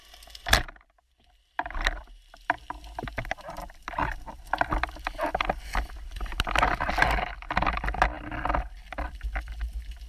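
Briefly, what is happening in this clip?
Muffled underwater sound through a camera's waterproof housing while spearfishing: water rushing with scattered knocks and clicks from the speargun and the diver's movement.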